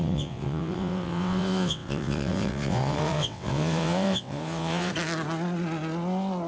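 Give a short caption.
Rally cars passing one after another on a gravel stage, each engine revving hard and dropping back repeatedly through gear changes, with the noise of tyres sliding on gravel. The sound switches abruptly from one car to the next several times.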